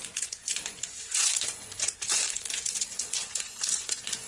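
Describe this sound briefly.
Packaging of a photo paper pack being opened by hand.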